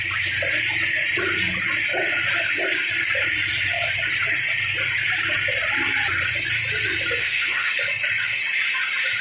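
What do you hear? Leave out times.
Water splashing steadily into a live-fish holding tank, an even rushing hiss.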